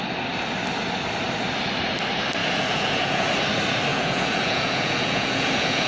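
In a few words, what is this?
freight train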